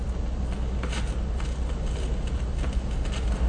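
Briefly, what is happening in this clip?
Turntable stylus in the lead-in groove of a vinyl record: faint surface crackle and scattered clicks over a steady low hum.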